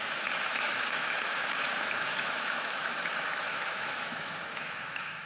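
Audience applauding in a gymnasium, starting all at once and slowly dying away.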